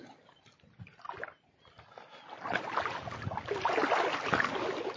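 Shallow sea water sloshing and splashing around a wader's legs, starting up about two and a half seconds in after a quieter stretch and staying irregular.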